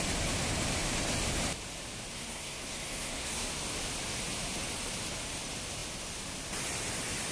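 Rushing water of Hogenakkal Falls on the Kaveri in high flow: a steady, even roar. It drops in level about two seconds in and rises slightly again near the end.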